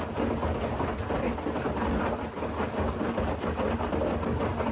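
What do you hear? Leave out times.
Bosch Series 6 i-dos front-loading washing machine with its drum turning during the wash: wet laundry and water sloshing and tumbling, with many small knocks.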